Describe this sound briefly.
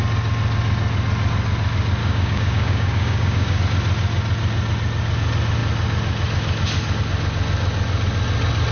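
Norfolk Southern GE diesel locomotives, an ES40DC leading Dash 9s, rumbling with a steady low throb as they approach and pass slowly.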